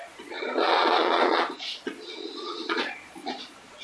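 Scratch-off lottery ticket being scraped with a handheld scratcher: faint rasping scrapes in strokes, the longest for about a second near the start, then a weaker one and a few short scrapes.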